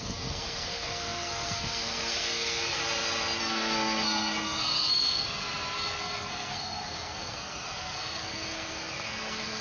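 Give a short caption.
Electric motor and propeller whine of a small foam electric 3D RC airplane in flight. For the first part it holds fairly steady with slow changes in pitch.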